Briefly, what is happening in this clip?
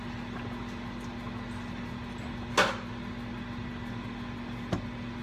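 Steady hum of a running kitchen appliance with a fixed low tone, and a few sharp knocks of things being handled.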